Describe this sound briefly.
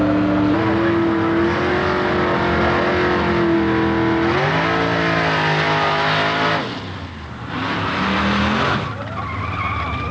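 Drag-race V8 engines at full noise: a 1971 Chevelle's engine held at high revs through a burnout.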